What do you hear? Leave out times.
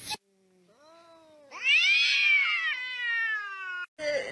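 A cat meowing: a faint call.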